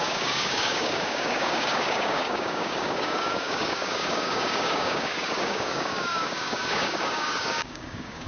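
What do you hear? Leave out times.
Car driving.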